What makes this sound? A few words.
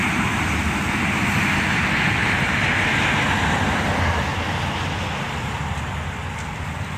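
sprinkler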